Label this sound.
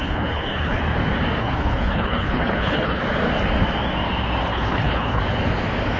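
wind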